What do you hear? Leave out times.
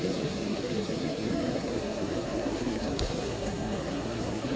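Steady low rushing noise of wind and flowing river water.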